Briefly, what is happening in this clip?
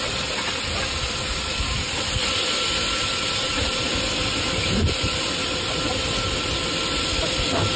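Touchless automatic car wash spraying a car with high-pressure water and foam from its overhead gantry arm.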